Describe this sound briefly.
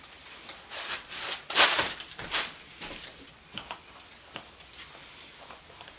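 Small paint roller being run around the edge of a glossy resin-coated tabletop to lay on a topcoat: a series of short swishing rubs.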